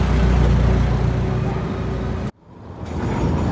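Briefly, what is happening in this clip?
Roadside traffic noise.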